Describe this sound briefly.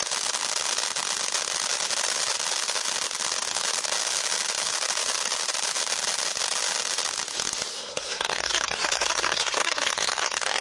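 Cosmos Stjernetårnet ground fountain firework.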